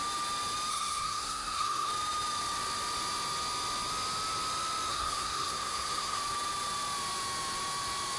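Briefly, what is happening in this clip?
3.5-inch FPV quadcopter's brushless motors and propellers whining steadily, recorded on the drone itself with wind noise over the microphone.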